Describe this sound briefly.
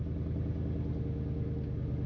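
A New Edge Ford Mustang GT's 4.6-litre V8 starting, heard at the tailpipes through an aftermarket SLP exhaust.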